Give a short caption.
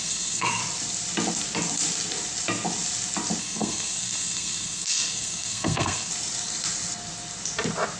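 Sliced onion sizzling in hot oil in a nonstick frying pan, with a wooden spatula scraping and knocking against the pan as it is stirred.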